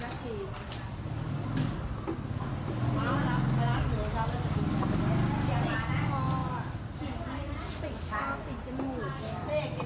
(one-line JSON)
{"title": "Cooking Khao Pat", "date": "2010-07-18 02:39:00", "description": "WLD, Bangkok, Thailand, cooking, market, food", "latitude": "13.72", "longitude": "100.57", "altitude": "9", "timezone": "Asia/Bangkok"}